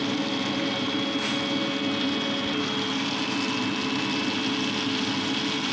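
Breaded chicken pieces deep-frying in a pan of hot oil, a steady sizzle, with a steady mechanical hum underneath.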